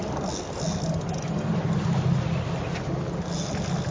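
Large saltwater spinning reel (Shimano Stella SW) ratcheting in two spells of fast clicking, about a second long each, near the start and again near the end, as a hooked giant trevally pulls hard on the line. Under it runs the boat's steady engine hum.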